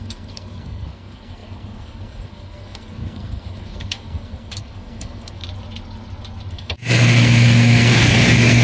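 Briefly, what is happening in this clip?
A low engine rumble.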